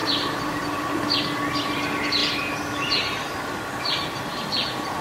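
A songbird calling repeatedly in short, falling chirps, roughly one a second, over faint outdoor background noise and a low steady hum.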